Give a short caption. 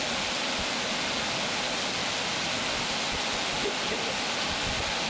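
Steady rushing of a large shop fan running.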